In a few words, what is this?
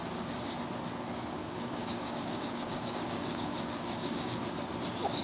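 colored pencil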